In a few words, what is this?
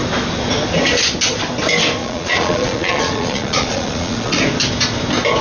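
wok spatula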